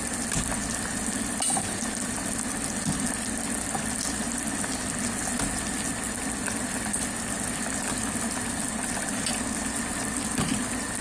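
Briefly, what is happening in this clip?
Shrimp and vegetable soup simmering in an aluminium pot on the stove: a steady bubbling hiss, with scattered sharp clicks and a short run of taps late on.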